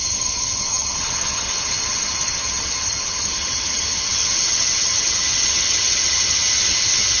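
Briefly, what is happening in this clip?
A cheap tambourine's jingles, picked up by a laptop mic and fed through the Airwindows Galactic2 reverb set to long sustain, build into a bright, high-pitched shimmering wash. It swells in several steps.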